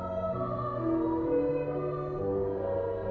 A student practices a vocal piece inside the Muhlenberg College Egner Memorial Chapel.
PA, USA